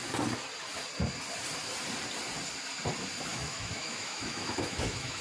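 Thin plastic bags rustling and crinkling in short bursts as groceries are handled, over a steady background hiss.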